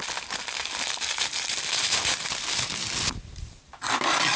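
Close-miked paper packaging rustling and crinkling as a cardboard box is opened and its contents unwrapped, in one long stretch, a brief pause a little before three and a half seconds in, then another burst.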